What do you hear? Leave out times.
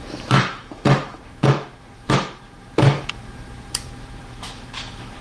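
A toddler slapping her open hands on a plastic high-chair tray covered with a placemat. About a dozen slaps of varying strength.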